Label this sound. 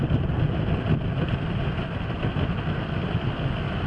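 scooter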